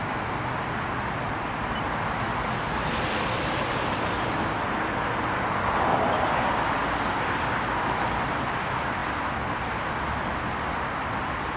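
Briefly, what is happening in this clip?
Steady road traffic at a street intersection: cars and SUVs driving through, a wash of tyre and engine noise.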